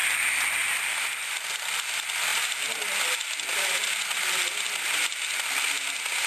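Model train coaches rolling along the track: a steady rushing rattle of small metal wheels on rail. Faint voices murmur underneath.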